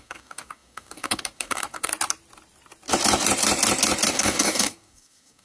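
Keys being typed: irregular single clicks at first, then a fast, dense run of keystrokes lasting about two seconds, stopping abruptly.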